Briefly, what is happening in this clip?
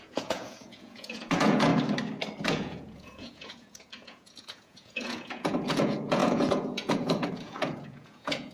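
Plastic miniature circuit breakers clicking and knocking as they are snapped onto the DIN rail of a three-phase distribution board. The sounds come in irregular clusters of handling noise with pauses between.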